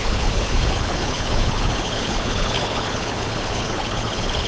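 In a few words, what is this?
rain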